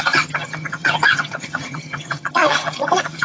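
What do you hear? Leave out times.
Chickens clucking, with small birds chirping.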